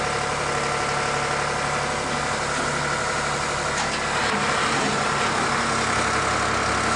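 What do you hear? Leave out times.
Ford backhoe's engine running steadily as its bucket digs out a tree stump.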